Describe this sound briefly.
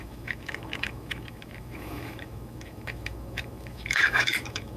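Small metal tools and parts clicking and clinking as they are handled.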